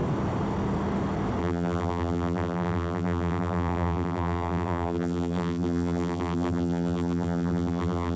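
Small four-stroke single-cylinder motorcycle engine of a Chinese Honda Monkey replica running under way, with a steady hiss over it. The engine note shifts about halfway through as the throttle changes, and the sound fades out quickly just before the end.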